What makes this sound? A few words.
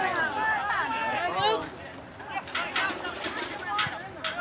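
crowd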